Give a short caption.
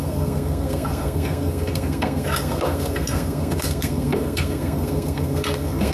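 Scattered small clicks and taps from spice shakers being opened and shaken and from ground meat being worked in a frying pan, over a steady low hum.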